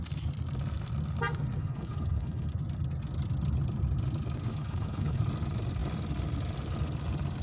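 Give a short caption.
Car engine and road noise heard from inside the cabin while driving, a steady low rumble.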